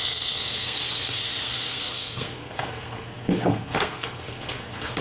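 A woman hisses a long 'sss' through her teeth for about two and a half seconds, the letter S sound modelled as air escaping. A few faint clicks and rustles of handling follow.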